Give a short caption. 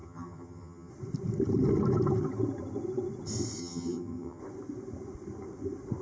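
Scuba diver's breathing heard underwater.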